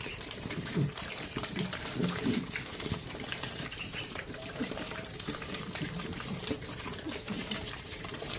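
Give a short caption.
A group of pigs eating at a trough: wet chewing and slurping with scattered short, low grunts.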